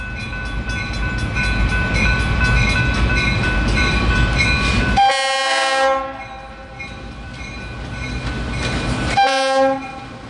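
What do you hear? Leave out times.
Diesel freight locomotives approaching with a steady engine rumble.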